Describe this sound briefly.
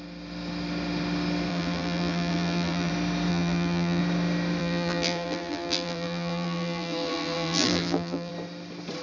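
Hydraulic briquetting press running: a steady hum from its hydraulic power unit as the ram compacts metal chips, with several short metallic clanks and knocks.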